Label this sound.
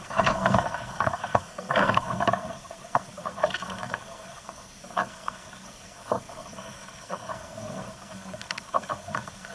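water on hull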